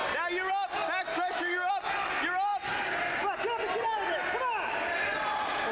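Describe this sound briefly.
Several voices shouting over one another without a break: coaches and spectators calling out to the wrestlers during a wrestling match.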